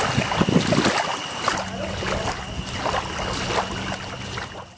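Small waves lapping and splashing at the water's edge, with wind on the microphone and a faint steady high tone beneath; it fades out shortly before the end.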